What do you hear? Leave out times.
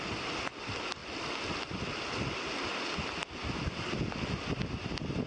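Wind buffeting the microphone in uneven gusts over the steady rush of a shallow, fast river riffle, with a few sharp ticks.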